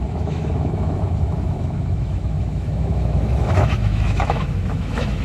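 Honda CR-V SUV climbing a steep dirt slope, its engine a steady low rumble that grows a little louder as the car comes nearer. Just before the end there is a brief, loud high note.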